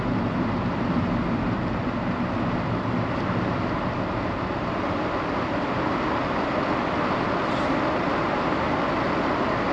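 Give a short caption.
Road and tyre noise inside a moving car.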